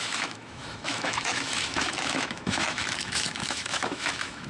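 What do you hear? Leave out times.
Clear plastic wrapping crinkling with irregular crackles as an RC model plane's fuselage inside it is handled and pulled out of its cardboard box.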